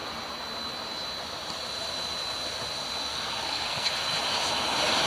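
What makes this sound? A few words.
steam train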